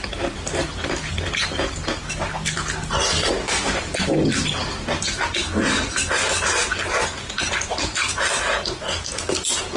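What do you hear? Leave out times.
Close-miked chewing and wet mouth smacking as a person eats, with many irregular short clicks and smacks.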